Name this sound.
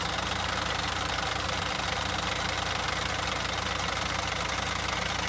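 bus engine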